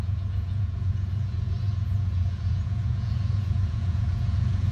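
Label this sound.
freight train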